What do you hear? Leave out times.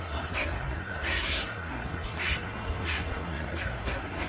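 Eastern grey squirrel barking.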